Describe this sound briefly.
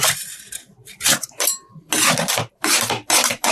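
Two steel spatulas chopping and tapping against a steel rolled-ice-cream cold plate, mixing raspberries and brownie into freezing cream: quick metal clicks in bursts with short pauses.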